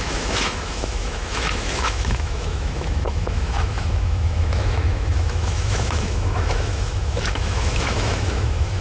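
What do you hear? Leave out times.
Footsteps and rustling in tall dry grass as a sika deer carcass is dragged by its antlers and handled, with scattered light crackles and knocks.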